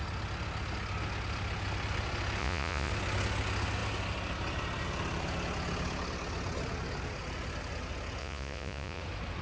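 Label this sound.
tractor engine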